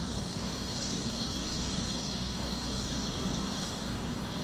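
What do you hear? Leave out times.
Diesel shunting locomotive's engine running with a steady low hum as it approaches slowly, growing steadily louder.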